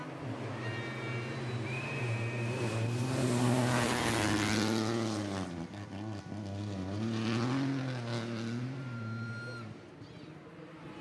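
Rally car passing at speed on a gravel stage, its engine revving and falling back through gear changes. It is loudest about three and a half seconds in, with a rush of tyre and gravel noise, revs up again, then fades away about nine and a half seconds in.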